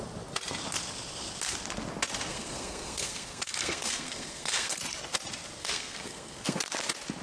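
Handheld Roman candles firing: a long, irregular series of sharp pops, one every half second to second, as the balls shoot out, over the steady hiss of the burning tubes.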